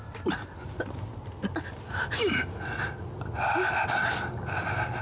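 A gravely wounded man gasping and groaning with short, sharp, pained breaths, several times over, the breath catching hardest about four seconds in.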